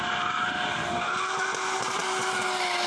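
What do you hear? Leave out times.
A car drifting: its engine revs rise and fall again and again over the hiss and squeal of sliding, spinning tyres.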